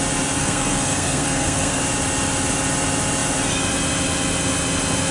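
Okuma & Howa Millac 630H horizontal machining center's CAT-50 spindle running at about 3,500 RPM with a steady whine, stepping up in pitch about three and a half seconds in as the speed override raises it toward 5,000 RPM. The spindle sounds perfect, a sign of healthy spindle bearings.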